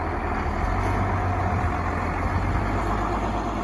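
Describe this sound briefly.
Challenger 85C tractor's diesel engine running steadily while it drives a KINZE 450C grain wagon's chain-paddle conveyor unloading corn. A steady whine sits over the engine for about the first two-thirds, and the sound changes several times.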